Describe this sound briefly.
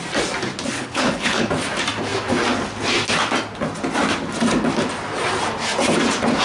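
Cardboard shipping box being opened by hand. Packing tape is pulled off and the flaps rub and scrape, in irregular crackles and scuffs.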